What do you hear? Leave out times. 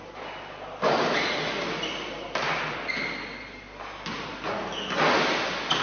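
Basketballs bouncing on a wooden gym floor.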